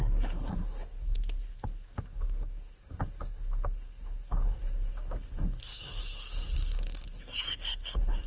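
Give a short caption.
Water slapping against a kayak hull as it rocks on the sea.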